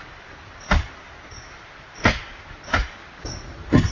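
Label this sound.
hoe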